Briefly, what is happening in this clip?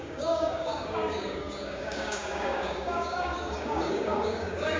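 Several people talking indistinctly in a large, echoing hall, with a few short dull thumps among the voices.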